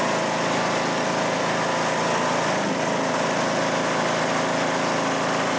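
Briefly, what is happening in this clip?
John Deere D105 lawn tractor engine running steadily as the tractor is ridden over the lawn.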